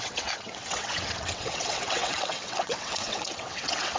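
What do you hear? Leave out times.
Water trickling and lapping along a sailboat's hull as it starts to make way under sail, with many irregular small splashes and knocks.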